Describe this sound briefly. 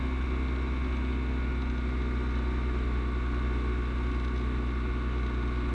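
Kolb Firestar II ultralight's two-stroke engine and pusher propeller running steadily in flight, with wind rush.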